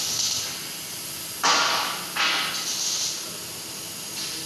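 CNC metal-cutting machine hissing steadily with gas or air, with two short, louder bursts of hiss about a second and a half and two and a half seconds in.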